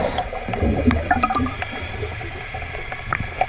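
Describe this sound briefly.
Scuba diver breathing underwater through a regulator.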